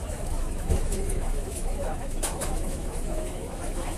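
Busy fast-food restaurant ambience: indistinct chatter of diners with a few sharp clinks of cutlery and dishes, the clearest about two and a half seconds in.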